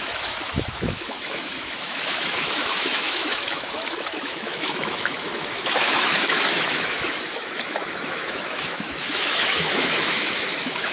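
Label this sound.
ocean waves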